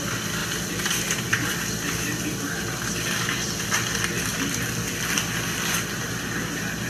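Hamburger patty sizzling on an electric countertop grill: a steady crackling hiss with small scattered pops, over a low steady hum.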